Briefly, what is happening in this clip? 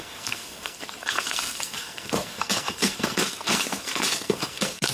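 Machete-like metal blades chopping and scraping into hard-packed earth walls.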